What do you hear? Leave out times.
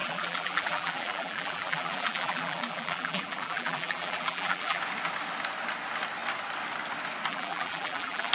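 HO scale model freight train rolling along the layout's track: a steady rolling whir of small metal wheels on rail.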